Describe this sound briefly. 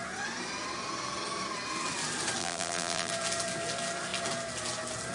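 Electric paper shredder running, its motor whine falling and rising in pitch again and again as sheets are fed in, over the crackle of paper being cut.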